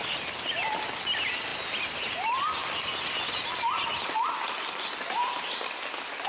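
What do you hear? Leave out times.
Nature ambience.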